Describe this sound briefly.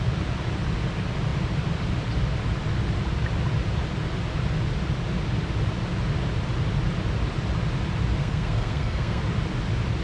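Steady rushing of river water, with a deep low rumble underneath and no changes.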